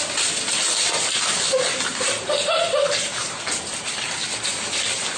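Close-up eating sounds: paper wrappers crinkling and tearing as egg rolls are unwrapped, with chewing and a few brief mouth sounds between about one and a half and two and a half seconds in.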